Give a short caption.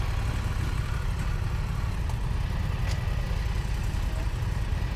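Indian Super Chief Limited's 116-cubic-inch Thunderstroke V-twin idling steadily.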